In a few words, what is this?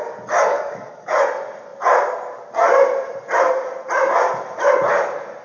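dog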